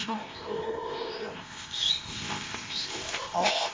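Brown domestic hens giving soft, faint drawn-out calls, with a short louder call near the end.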